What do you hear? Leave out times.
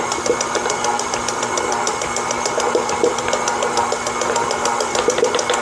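Electric stand mixer running steadily at low speed, beating cookie dough as flour is added, with a fast fine rhythmic ticking from the motor and a few light clicks and taps.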